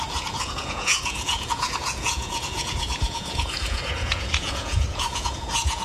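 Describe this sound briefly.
Manual toothbrush scrubbing back and forth over teeth in quick, continuous strokes.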